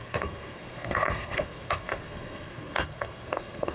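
Hard plastic clicks and knocks as a DJI Phantom 4 flight battery is pushed into the drone's battery bay, with a sharper, louder click about three seconds in as the battery seats.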